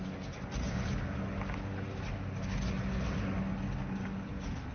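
Vehicle engine idling steadily, its low note wavering slightly, with a faint click or two.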